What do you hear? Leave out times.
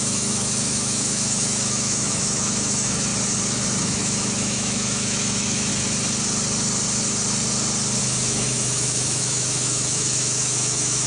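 Kärcher pressure washer running steadily, its motor and pump humming under the hiss of the water jet as the wand rinses snow foam off a car's paint.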